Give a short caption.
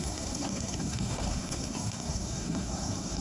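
Pork skin sizzling on a wire-mesh grill over a portable gas canister stove.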